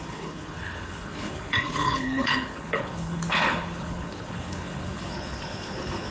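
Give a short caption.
Metal kitchen utensils clanking against metal.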